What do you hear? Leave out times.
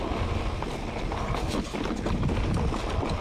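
Mountain bike descending a rough dirt trail.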